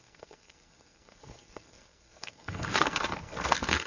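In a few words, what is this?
paper bag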